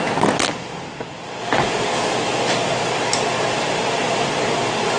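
Handling knocks as the phone is moved and set down: three sharp knocks in the first second and one more just before two seconds in. After that comes a steady, muffled room hum.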